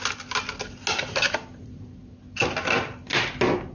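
Thin clear plastic packaging clicking and crackling as a head torch and its cable are pulled out of it by hand: a quick run of clicks over the first second and a half, then two short bursts of crackle later on.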